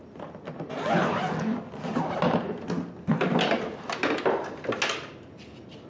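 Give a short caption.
Handling of a hard-shell carry-on suitcase and the plastic hard cover of a sewing machine: a rasping, rustling stretch.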